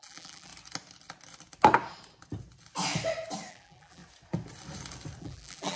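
Wooden cooking stick stirring and pressing stiff ugali in a stainless steel pot: irregular scraping and knocking against the pot, with one sharp knock about one and a half seconds in.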